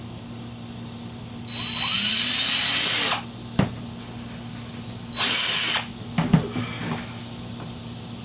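DeWalt cordless drill with a 7/32-inch bit boring into the plastic top of a cooler lid, its motor running with a high whine in two bursts: a longer one of about a second and a half starting about one and a half seconds in, and a shorter one about five seconds in. A few light clicks and knocks follow as the drill is moved to the next hole.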